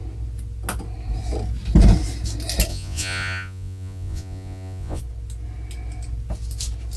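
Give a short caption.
Small metallic clicks and taps of a Ruger Redhawk revolver's parts being handled as the hammer pin is run through the frame and the action is worked back together.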